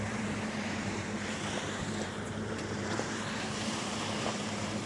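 Boat motor running steadily with a low, even hum, over wind and water noise.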